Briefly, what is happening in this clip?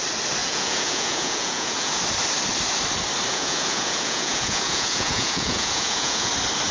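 Black Sea surf breaking on a sandy beach.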